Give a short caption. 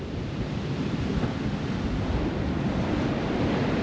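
Ocean waves breaking and washing on a shore.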